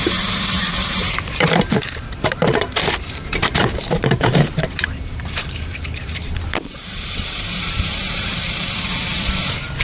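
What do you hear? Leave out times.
Aerosol can spraying a steady hiss into a homemade combustion potato launcher's chamber, fuelling it for a shot.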